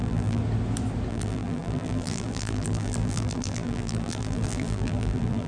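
A quick run of light, sharp clicks and taps over a steady low hum.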